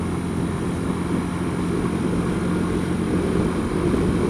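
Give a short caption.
Honda Dio scooter engine picking up speed.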